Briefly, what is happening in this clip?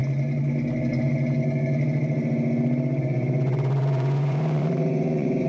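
1966 Ford Mustang engine running through a Magnaflow exhaust, a steady loud drone.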